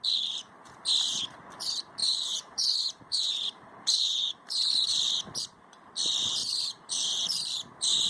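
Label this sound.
budgerigar chick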